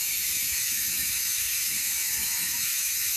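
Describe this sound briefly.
Electric angle grinder with a diamond cutting disc running and cutting into a concrete step: a steady, loud, high-pitched grinding.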